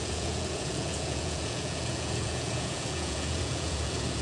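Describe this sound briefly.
A steady low hum, uneven at the bottom, with an even hiss over it, like a running motor or appliance.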